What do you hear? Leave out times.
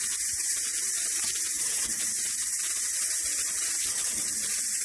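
Pressurised gas hissing steadily through a gas lift valve test bench while casing pressure is applied to the valve under test.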